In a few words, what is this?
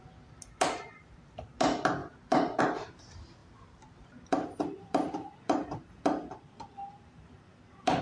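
push button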